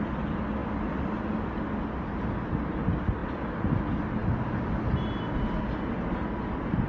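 Steady traffic noise from trucks and cars crossing a concrete road bridge: a low, even road hum. About five seconds in, a brief high chirp sounds twice.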